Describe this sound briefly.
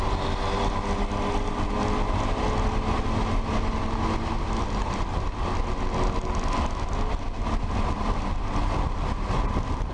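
Subaru BRZ's 2.0-litre flat-four engine heard from inside the cabin at track speed, its pitch climbing as it pulls through the revs.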